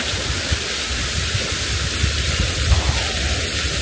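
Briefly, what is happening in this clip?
Waterfall: a steady rush of falling water, with an uneven low rumble underneath.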